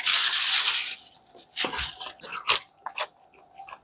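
Fast food and its paper and cardboard packaging being handled: about a second of loud rustling and tearing, then scattered crisp crackles and small clicks as a piece of burger is pulled off and eaten.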